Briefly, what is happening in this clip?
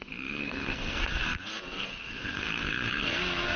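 Off-road racing motorcycle engine revving up and down over and over as it is ridden hard, with frequent knocks and rattles.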